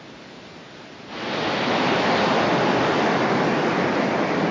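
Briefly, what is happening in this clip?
Steady rushing noise of sea wind and surf on a beach.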